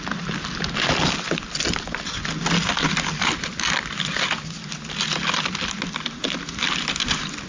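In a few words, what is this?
leaf litter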